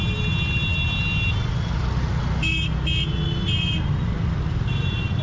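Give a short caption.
Dense city traffic of motorcycles, scooters and cars with a steady low engine rumble, and vehicle horns honking again and again.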